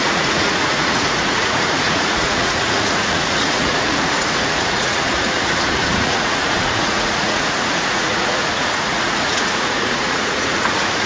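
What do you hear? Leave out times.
Hailstorm with heavy rain: a dense, steady hiss of hail and rain pelting down on the street and buildings, with scattered sharp clicks as stones strike close by.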